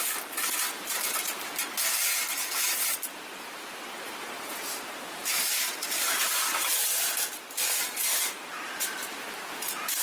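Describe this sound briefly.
Stainless steel folding fire stand being unfolded and assembled: metal panels and legs clinking and clattering against each other in irregular clusters.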